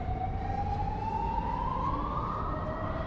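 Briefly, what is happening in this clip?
Building fire alarm sounding a whoop tone.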